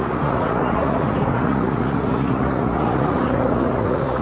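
F-16 fighter's single Pratt & Whitney F100 turbofan running at high power as the jet climbs away overhead: a loud, steady jet rumble.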